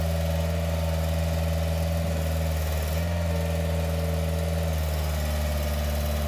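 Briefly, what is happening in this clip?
Bobcat S150 skid steer's Kubota V2403 four-cylinder diesel engine running.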